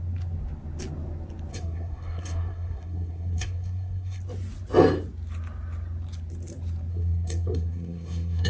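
Wet, glue-soaked decoupage paper being peeled and torn away from the edges of a glass dish, in small rustles and clicks. There is one louder short sound about halfway through and a longer rustling stretch near the end.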